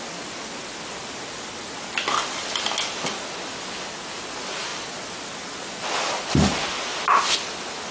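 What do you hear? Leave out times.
Light handling sounds of plastic containers and a pill vial in a quiet small room.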